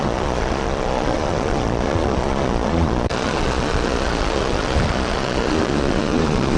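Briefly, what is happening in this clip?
Creek water rushing over a rock ledge close by: a steady, loud rush of whitewater.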